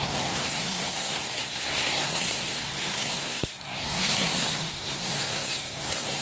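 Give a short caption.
iPower EH40 backpack brush cutter, a 40cc four-stroke engine, running under load as its nylon trimmer line whirs through grass and weeds. The note rises and falls over and over with each swing.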